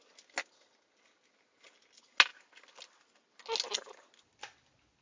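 A few sharp plastic clicks and knocks as a Turbo Power Twin Turbo 3200 hair dryer is handled on the bench, the loudest about two seconds in, with a short rustle around three and a half seconds in. The dryer's motor is not running.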